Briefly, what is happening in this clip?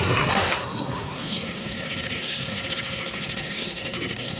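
A run of sharp clicks and knocks.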